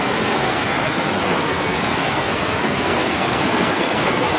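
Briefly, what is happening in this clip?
River water rushing over shallow, rocky riffles: a steady, even rush that does not change.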